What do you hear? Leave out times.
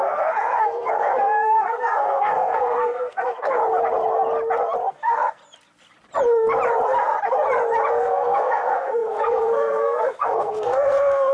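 Hunting hounds baying: long, drawn-out howling calls that overlap almost without a pause, the steady bay of hounds holding their quarry.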